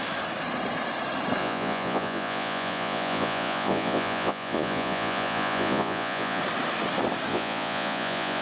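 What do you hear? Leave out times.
Ocean surf breaking and washing up the beach, a steady rushing noise, with wind buffeting the microphone now and then.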